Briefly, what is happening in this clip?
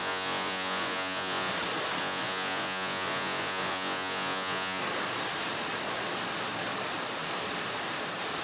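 Hail mixed with rain pelting down on a lawn and paved patio.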